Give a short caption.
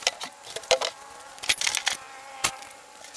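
Empty plastic drums knocking and scraping in a quick run of sharp hollow knocks as they are set onto a wooden board. A buzzing insect flies close.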